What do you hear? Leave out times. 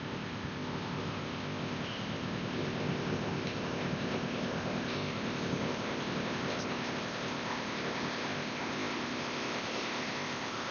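Freight train of hopper wagons rolling past behind a class 741 diesel locomotive: a steady loud rumble of wheels on rail.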